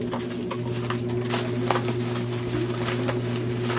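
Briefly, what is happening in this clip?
A cardboard face-mask box and a stack of disposable masks being handled: irregular rustles, taps and scrapes of card and paper, over a steady low hum.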